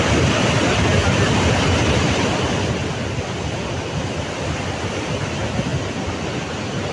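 Flash-flood river in full spate after a cloudburst: a loud, steady rush of churning muddy water, easing slightly about two and a half seconds in.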